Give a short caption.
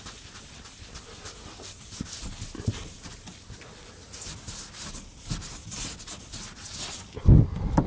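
Grey non-woven abrasive scuff pad rubbed by a gloved hand over a car's painted body panel in quick strokes. It is matting the old paint, breaking up the sanding scratches so the new paint will key.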